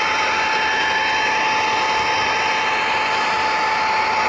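HO scale model train running along the track, heard from a camera riding on it: a steady whir of wheels and drive with a constant high-pitched whine.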